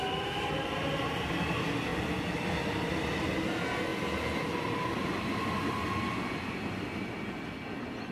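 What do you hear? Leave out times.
X'trapolis electric trains.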